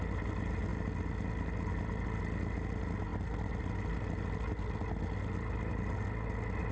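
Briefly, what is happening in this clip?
Harley-Davidson Road Glide's V-twin engine running steadily while the motorcycle rides at an even speed, with wind rush on the camera microphone.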